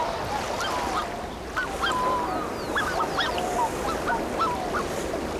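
Waterfowl calling: a quick series of short calls, several rising in pitch, over a faint steady hiss.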